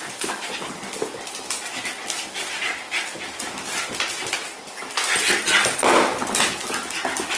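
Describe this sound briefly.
Two dachshunds play-fighting, scuffling about on a wooden floor.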